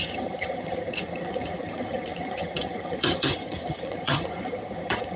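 Metal palette knife clicking and scraping against a plastic palette while picking up black acrylic paint: light ticks, then four sharp clicks in the second half, the first two close together.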